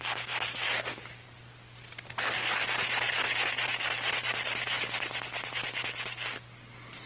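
Hands rubbing together close to the microphone: a steady dry rubbing that starts about two seconds in and lasts about four seconds.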